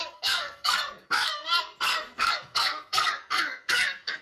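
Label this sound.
dog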